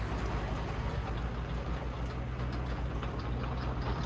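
New Holland T6050 tractor's diesel engine running steadily at low revs, an even low hum as it moves a loaded trailer along the lane.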